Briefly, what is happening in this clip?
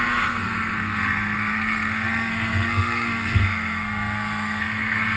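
Snowmobile engine running steadily under load through powder, its pitch wavering up and down with the throttle.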